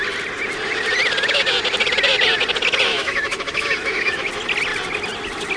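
Emperor penguin chicks in a crèche huddle calling together: a chorus of many short, wavering whistles overlapping, loudest about one to three seconds in.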